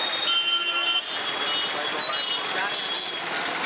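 Busy market street traffic with voices in the background; a vehicle horn sounds about half a second in for under a second, and shorter high tones follow a second or so later.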